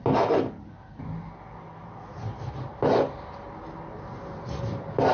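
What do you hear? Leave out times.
Serrated bread knife sawing through a baked cake loaf, cutting it into rusk slices.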